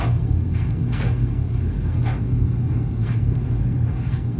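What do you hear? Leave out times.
Steady low hum of room noise.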